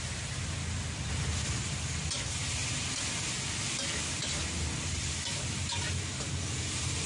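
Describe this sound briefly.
Metal spatula scraping and knocking against a steel wok as meatballs, sausage and greens are stir-fried, over a steady sizzle.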